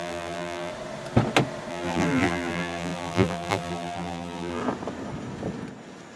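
Car idling with a steady hum while a car door is worked and someone climbs out: several sharp clicks and knocks and a short creak. The hum drops away about five and a half seconds in.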